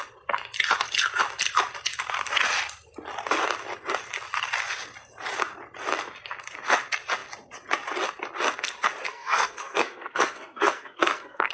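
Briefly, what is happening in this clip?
Close-miked crunching and chewing of frozen layered ice: a dense, rapid run of crisp cracks as mouthfuls of hard ice are crushed between the teeth.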